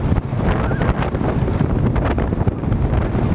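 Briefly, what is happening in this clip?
Lightning Racer's wooden coaster train running at speed: a loud, steady rumble and clatter of the wheels on the wooden track, mixed with wind buffeting the microphone. Short screams and shouts from riders rise over it now and then.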